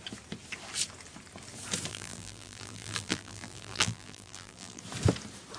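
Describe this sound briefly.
German Shepherd puppies licking and chewing puppy mush off a hand and lap: faint, irregular wet smacking and lapping clicks.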